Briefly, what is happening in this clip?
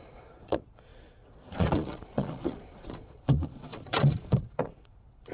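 Irregular knocks and thumps on a boat deck as a freshly landed threadfin salmon is handled in a landing net.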